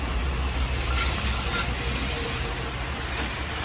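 Cardboard packaging being pulled and torn off a porcelain paver, a few short rips and rustles over a steady low rumble like an engine running.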